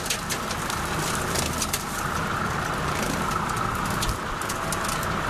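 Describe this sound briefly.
A John Deere tractor's engine runs steadily as it drives along a wooded trail, with a steady high whine over the engine.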